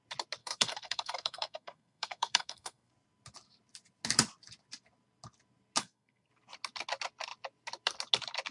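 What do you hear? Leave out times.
Typing on a computer keyboard in quick runs of keystrokes.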